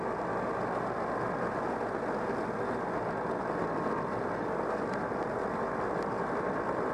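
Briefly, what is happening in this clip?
Engine of a 1969 Polaris Mustang snowmobile, a JLO 372 two-stroke, running steadily as the sled travels over snow.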